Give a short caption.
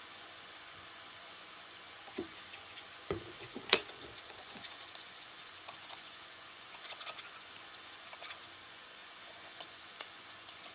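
Metal utensil stirring and scraping a grainy oil dressing around a stainless steel bowl.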